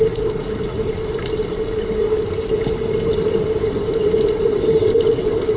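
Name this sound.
scuba regulator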